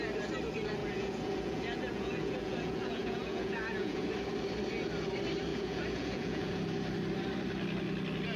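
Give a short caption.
Boat engine running steadily, a continuous drone with a held tone, with indistinct voices talking over it.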